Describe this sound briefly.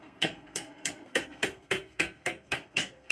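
Hand forging hammer striking a red-hot steel bar on an anvil, curling the bar's end into a hook.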